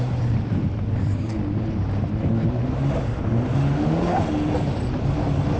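Turbocharged 1.8-litre Mazda BP four-cylinder engine of an Exocet, heard from its open cockpit, pulling steadily at low revs, its note rising a little about four seconds in.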